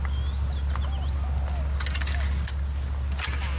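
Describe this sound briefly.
Small birds chirping in short, twisting high calls over a steady low hum.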